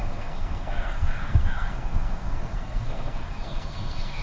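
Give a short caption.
Eastern wild turkey toms gobbling again and again, each gobble a quick rattling series.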